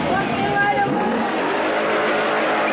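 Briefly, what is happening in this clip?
A Ford Mustang doing a burnout: the engine revs high while the rear tyres spin and squeal on the asphalt.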